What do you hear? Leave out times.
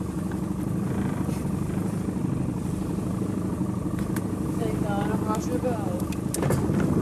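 Small boat's outboard motor running steadily at low speed, an even low drone.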